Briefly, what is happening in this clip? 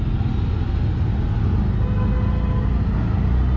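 Auto-rickshaw's small engine running with a steady low drone, heard from inside the open passenger cabin amid city traffic.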